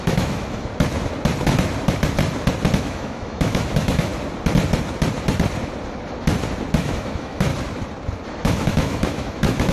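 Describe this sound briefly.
Fireworks barrage.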